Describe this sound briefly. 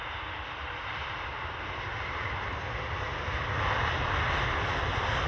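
Boeing 737 MAX 8 airliner's CFM LEAP-1B jet engines on landing.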